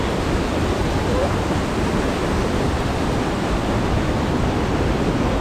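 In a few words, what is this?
waterfall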